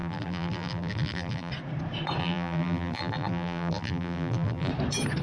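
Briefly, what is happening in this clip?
Irregular metal clinks and scrapes of a hand tool working on a starter motor's greasy drive-end housing as it is taken apart, over a steady low hum in the background.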